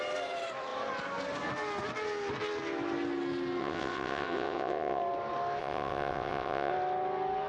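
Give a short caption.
Formula One race cars' high-revving engines running hard on a circuit. The pitch rises and falls again and again as the cars accelerate, shift gear and slow for corners.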